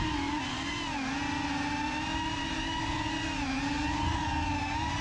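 GEPRC Cinelog 35 FPV cinewhoop's motors and ducted propellers whining in flight, heard through its onboard camera. The pitch wavers with the throttle, dipping briefly about a second in and again about three and a half seconds in.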